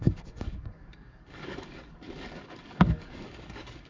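Vintage drinking glasses being handled: a few sharp knocks, at the start, a moment later and again about three seconds in, with rustling in between as items are taken out of a box.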